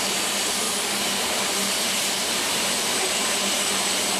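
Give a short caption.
Steady rolling noise of a long string of covered hopper grain cars passing on a curve, their steel wheels running over the rails, with faint high squeals coming and going.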